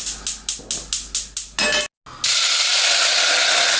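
Gas hob burner's electric igniter clicking rapidly, about eight clicks at an even four or five a second, then after a short break a steady, loud hiss of gas burning at the burner.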